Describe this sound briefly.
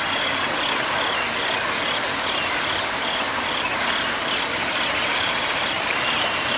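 Outdoor insect chorus: a steady pulsing trill.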